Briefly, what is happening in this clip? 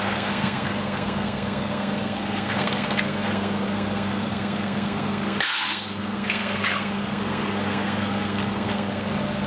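Rice crackers deep-frying in a wide pan of hot oil with a steady hiss, over a constant low hum. Now and then a metal slotted ladle scrapes and knocks against the pan and pots as the crackers are scooped out.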